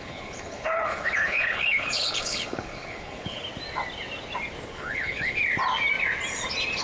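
Songbirds singing in quick whistled phrases, in two busy spells, with a short louder call about half a second in.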